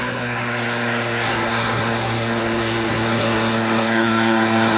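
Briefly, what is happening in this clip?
Quicksilver MX ultralight's two-stroke engine and pusher propeller running.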